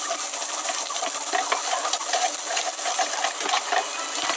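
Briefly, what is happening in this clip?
Food sizzling in a hot pan while a utensil stirs it.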